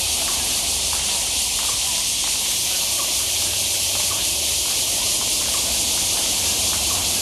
Fuyang Eco Park, 大安區台北市 - in the park
Many elderly people doing exercise in the park, Bird calls, Cicadas cry, Traffic Sound
Zoom H2n MS+XY